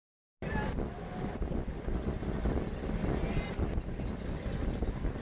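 Wind buffeting a bike-mounted action camera's microphone at racing speed, a dense low rumble that cuts in suddenly about half a second in.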